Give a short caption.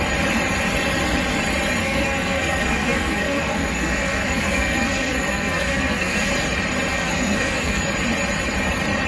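Jet aircraft engines running steadily on an airport apron: an even roar with a steady high whine.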